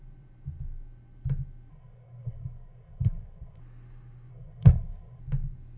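Computer mouse clicks, four sharp ones with the loudest about three-quarters of the way through, each with a soft low thud from the desk, over a faint steady electrical hum.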